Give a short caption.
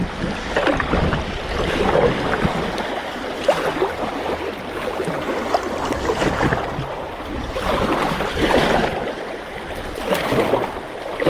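Creek water rushing around a sit-on-top kayak as it runs a fast, shallow riffle.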